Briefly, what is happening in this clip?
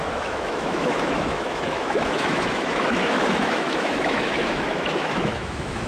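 Rushing whitewater of a river rapid around an open canoe, steady and loud.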